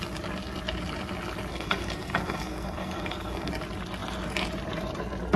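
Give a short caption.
Skate braise simmering in a frying pan, a steady bubbling hiss with a few light taps of a wooden spoon.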